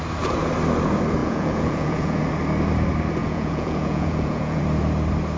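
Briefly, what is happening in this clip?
Small motorbike engine running under way, its note shifting up and down several times through the ride.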